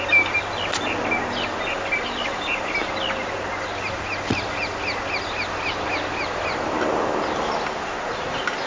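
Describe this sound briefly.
A golf wedge chipping balls off the grass.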